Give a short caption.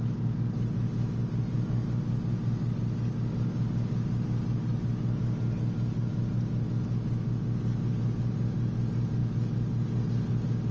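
Ferry's engine running under way, a loud steady low drone.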